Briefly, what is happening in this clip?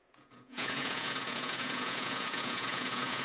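Cordless drill driving a hole saw through the steel top of a Ford 9-inch rear axle housing.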